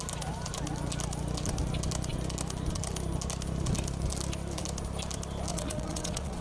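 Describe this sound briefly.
Hooves of several horses pulling light two-wheeled racing carts, clattering rapidly and continuously on asphalt, over a steady low hum.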